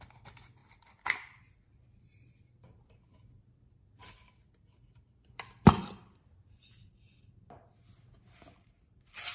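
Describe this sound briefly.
Small plastic containers being handled and opened, with sharp plastic clicks and snaps, and short rattling bursts as glitter and sprinkles are shaken out onto slime in a glass bowl.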